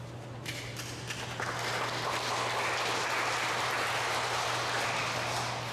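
Congregation applauding: a few scattered claps at first, swelling into full applause about one and a half seconds in, then dying away near the end, over a steady low hum.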